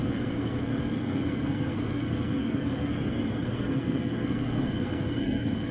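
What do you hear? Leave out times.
Lapidary cabbing machine's water-cooled diamond wheel running steadily.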